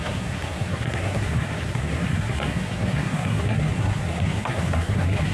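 Steady rain falling, with scattered single drops ticking sharply close by.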